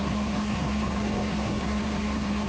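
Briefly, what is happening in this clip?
Cabin drone of a Piper Turbo Arrow's turbocharged piston engine and propeller on final approach, holding a steady pitch.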